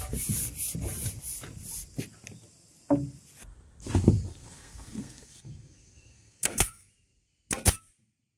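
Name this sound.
cordless drill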